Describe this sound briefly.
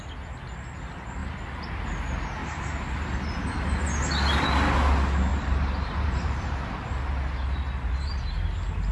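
Outdoor stillness: scattered small-bird chirps and calls over a low rumble.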